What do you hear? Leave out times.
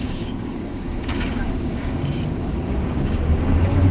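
Inside a city town bus pulling away and gathering speed.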